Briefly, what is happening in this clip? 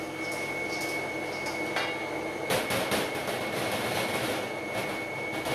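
Electric stainless-steel peanut butter grinding mill running steadily as it grinds peanuts, a constant hum with a high whine. Several bursts of clicking and clatter, typical of a metal spoon against a steel bowl and glass jars, come over it.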